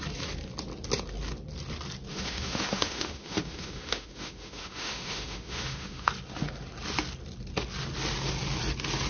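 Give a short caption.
Plastic parcel wrapping and packing tape being scored with a small blade and pulled open by hand.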